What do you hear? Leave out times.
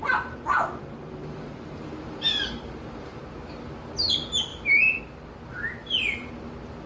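African grey parrot calling in a string of short whistles, chirps and squawks, many sliding quickly down or up in pitch, with irregular gaps between them, imitating wild-bird calls.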